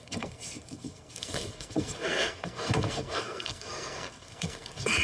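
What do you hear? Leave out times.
A man crawling through a cramped attic among ducts and conduit.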